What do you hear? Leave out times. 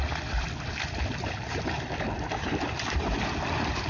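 Rottweilers swimming and splashing in a lake: irregular splashes and sloshing water, with dull low thuds now and then.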